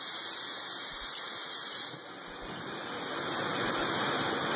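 Steady hissing noise with no clear source, dropping abruptly about two seconds in and then slowly building back up.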